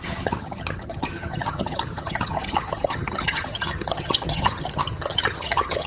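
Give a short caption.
Large black dog lapping at a plate with its tongue: a quick run of wet licking smacks.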